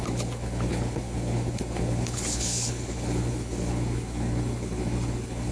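Low steady hum with a few light clicks in the first two seconds and a short soft hiss about three seconds in.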